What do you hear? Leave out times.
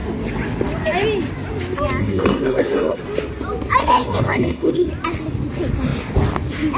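Young children's voices, high-pitched chatter and squeals at play.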